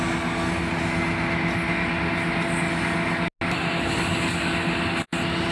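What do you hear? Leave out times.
Hino AK8 bus engine and road noise heard from inside the cab at highway cruising speed: a steady drone with a constant low hum.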